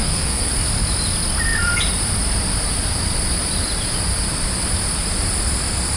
青蛙阿婆家, Taomi Ln., 埔里鎮 - Bird calls
Bird calls, Insects sounds